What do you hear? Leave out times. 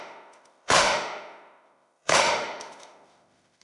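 Handgun gunfire from several shooters firing at once.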